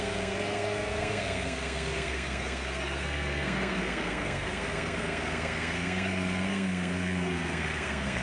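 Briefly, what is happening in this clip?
Agrale Marruá 4x4's diesel engine working under load as it tows a pickup through deep mud, with a wash of churning mud and water.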